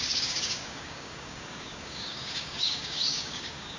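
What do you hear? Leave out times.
Small birds calling.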